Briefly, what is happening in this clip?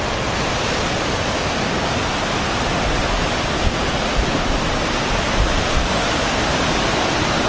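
Muddy river in spate from torrential rain, its floodwater rushing past in a loud, steady rush of water.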